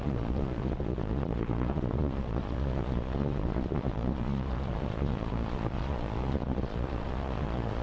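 Steady low rumble of wind and road noise from a car driving along.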